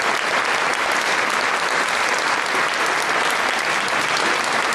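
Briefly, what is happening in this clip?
Audience applauding steadily, a dense even clapping throughout. The last held note of the a cappella singing dies away in the first moment.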